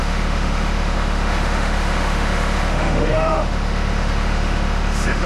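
Kubota compact tractor's diesel engine idling steadily.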